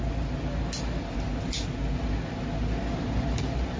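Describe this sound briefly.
About four light clicks and knocks from handling a steel tape measure and a metal compression driver on a table, over a steady low background hum.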